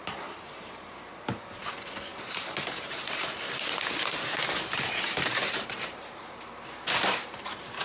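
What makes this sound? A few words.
packing paper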